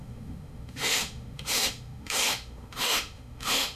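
Five evenly spaced rasping strokes, about one every two-thirds of a second, like something being scraped.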